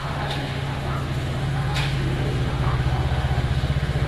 關西公有零售市場, Guanxi Township - Walking through the market
Walking through the market, Traffic sound, Traditional market
Guanxi Township, Hsinchu County, Taiwan